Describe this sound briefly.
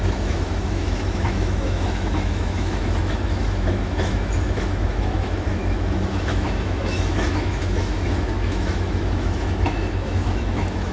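Tejas Rajdhani Express passenger coaches rolling on the track: a steady low rumble of wheels on rail, with scattered clicks over the rail joints.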